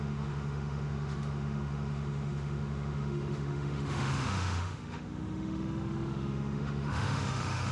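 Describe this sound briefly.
Ford-powered Bandit wood chipper running at full throttle and chipping brush, with a steady engine note and the hiss of chips blowing out.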